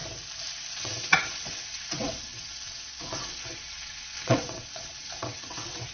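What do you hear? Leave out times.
Diced tomatoes and onions sizzling in a hot nonstick frying pan while a slotted spatula stirs and tosses them, with scrapes and taps of the spatula against the pan.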